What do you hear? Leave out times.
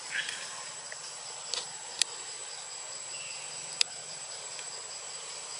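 Steady, high-pitched insect drone from the forest.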